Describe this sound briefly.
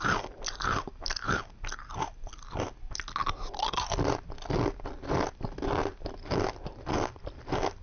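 Close-miked crunching and chewing of small, hard churro snack pieces, a steady run of crisp crunches with a few sharper, louder bites standing out.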